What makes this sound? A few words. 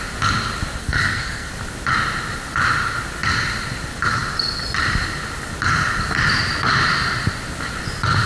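basketball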